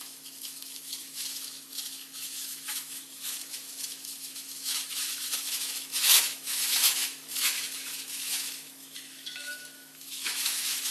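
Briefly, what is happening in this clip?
Plastic cling wrap crinkling and rustling in irregular flurries as gloved hands gather it around a ball of fish paste, twist it and press it into shape.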